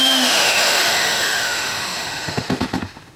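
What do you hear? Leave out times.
Electric drill in a drill-press rig running and boring into plywood with a Forstner bit.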